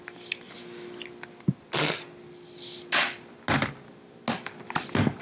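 Scattered sharp knocks and clicks and a few short rustling noises, as when things are handled near a microphone, over a faint steady hum.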